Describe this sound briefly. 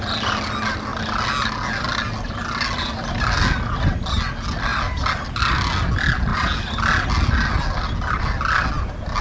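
A large flock of demoiselle cranes calling: a continuous chorus of many short, overlapping calls.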